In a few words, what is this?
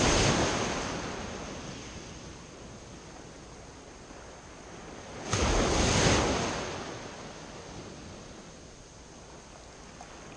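ocean waves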